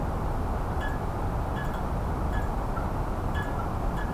studio, Berlin-Treptow - emitter19 restroom
halogen lights and water
Berlin, Germany, 23 November 2012